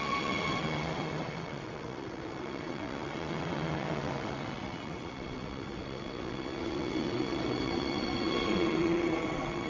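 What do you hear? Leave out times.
A train running past.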